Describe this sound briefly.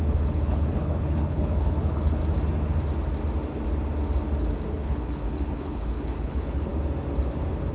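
Mitsubishi Debonair driving at a steady pace, its engine and tyre noise heard from inside the cabin as a steady low rumble.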